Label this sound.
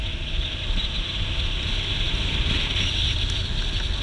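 motorcycle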